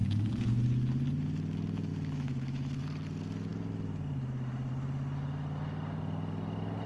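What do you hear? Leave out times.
Fifth-generation Ram 1500's 5.7 HEMI V8 running through a MagnaFlow Street Series cat-back exhaust under mild acceleration: the engine note climbs and drops back with several upshifts.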